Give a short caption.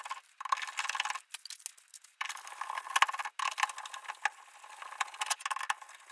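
Sped-up hand work taking apart a wall light switch: a fast run of clicks, rattles and scrapes from the screwdriver, screws, plastic cover plate and switch against the metal box. The sound has a thin, high quality from the speed-up, with a few short breaks.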